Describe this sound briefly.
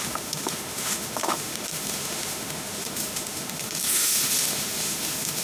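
Open wood campfire crackling, with scattered pops over a steady low hiss.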